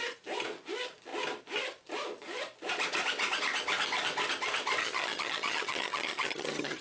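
The zipper of an Ornot cycling bag is run rapidly back and forth, open and shut, in quick rasping strokes. It goes about four strokes a second at first, then faster and denser from about two and a half seconds in.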